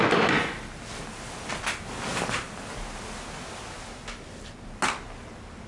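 Bedclothes rustling and a bed shifting as a man thrashes and then crawls about on it, loudest in a burst at the start. A few light clicks follow, then a single sharp knock about five seconds in.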